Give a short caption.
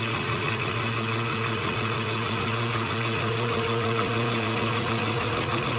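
2012 LG top-load washer spinning up, with a motor whine that slowly rises in pitch as the drum gathers speed over a steady hum.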